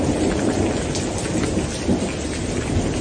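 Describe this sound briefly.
Steady rain falling on a hard wet surface, with scattered drop ticks, under rolling thunder.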